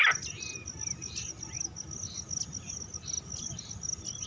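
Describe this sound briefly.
Female grey francolin calling.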